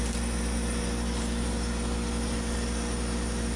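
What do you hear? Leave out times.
A steady low electrical hum made of several fixed tones, with a faint hiss and no other clear sound.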